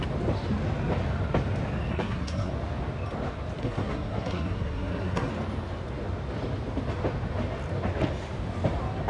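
Passenger train running on the track: a steady low rumble with wheels clacking over rail joints in an irregular run of sharp clicks and knocks.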